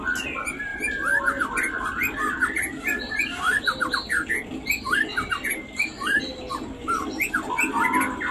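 White-rumped shama calling: a fast, continuous run of short chirps and chattering notes, each sweeping sharply up or down in pitch. These are the courtship calls of the kind used to bring a shama into mating condition.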